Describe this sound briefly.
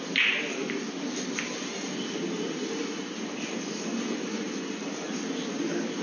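Snooker shot: a light click of the cue tip on the cue ball.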